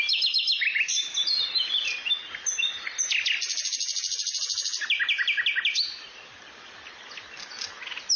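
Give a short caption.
Birds chirping and singing: many high chirps and fast trills overlapping.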